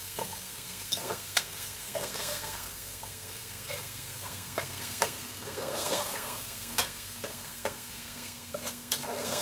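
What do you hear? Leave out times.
Minced beef sizzling in fat in a large metal pot while a metal spoon stirs it, scraping and clicking against the pot.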